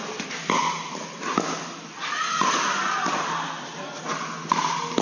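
Pickleball rally: a plastic ball knocked back and forth by paddles, about six sharp hits spaced half a second to a second apart, each ringing briefly in the hall.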